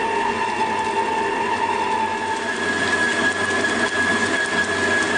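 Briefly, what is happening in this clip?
Stand mixer motor running at speed, its dough hook kneading bun dough with butter being worked in, giving a steady mechanical whine.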